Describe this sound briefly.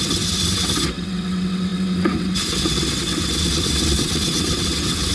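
Sandblasting gun in a blast cabinet spraying abrasive at a brass clock-winding key.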